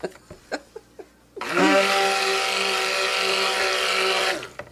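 A stick blender's motor running in a bucket of cold process soap batter: it spins up quickly about one and a half seconds in, runs steadily for about three seconds, then stops. Before it starts, a few light knocks of the blender against the bucket as it is stirred through the batter.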